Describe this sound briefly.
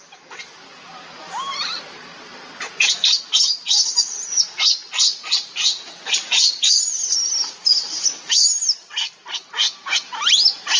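Baby macaque screaming in short, high-pitched squeals. They come in rapid runs early on.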